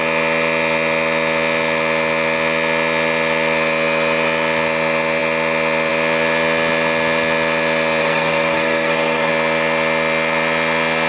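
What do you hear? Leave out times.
DKW GG 400 generator set's small two-stroke engine running steadily while powering a lamp.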